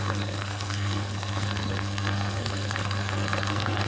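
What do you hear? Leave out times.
Mains electrode water heater running with current passing straight through the water, giving a steady low mains hum with a faint fizzing of bubbles.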